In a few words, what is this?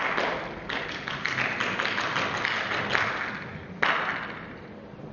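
knocks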